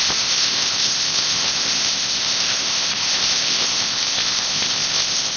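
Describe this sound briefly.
Tomahawk steak sizzling on an oiled steel griddle plate over a campfire: a loud, steady frying hiss that starts suddenly as the meat hits the hot metal.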